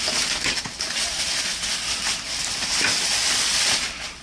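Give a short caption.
Rummaging through discarded items in a dumpster: irregular rustling with scattered knocks and clatters as things are handled and moved.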